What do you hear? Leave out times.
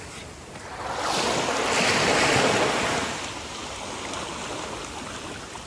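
Small waves washing up a sandy beach.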